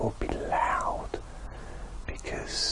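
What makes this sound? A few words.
whisper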